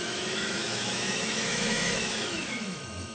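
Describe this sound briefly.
The electric drive motor and ZF 5HP24 automatic gearbox of a BMW 840Ci EV conversion, driving a raised wheel.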